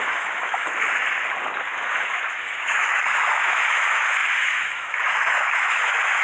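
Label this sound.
waves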